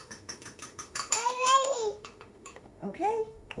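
A metal fork beating an egg in a small glass jar, clinking against the glass about seven times a second, stopping a little over a second in. A child's high voice follows, with speech near the end.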